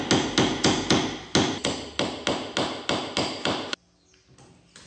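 Small hammer tapping a knockdown tool held against a car's sheet-metal hood, a quick even series of light strikes about four a second, as in paintless dent repair tap-down work. The tapping stops abruptly about four seconds in.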